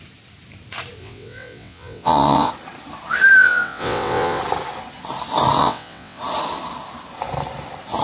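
Men snoring: about six loud snores a second or so apart, starting about one and a half seconds in, one with a short high whistle in it.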